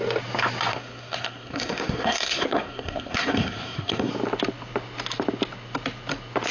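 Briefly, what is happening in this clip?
Small clicks and taps of a precision Phillips #0 screwdriver and metal parts being handled while a tiny screw is driven into the side bracket of a laptop LED panel. The clicks are irregular.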